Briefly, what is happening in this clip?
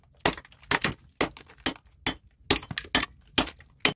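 A rock being struck again and again to break it.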